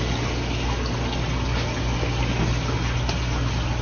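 Reef aquarium's circulating water trickling steadily, over a steady low hum.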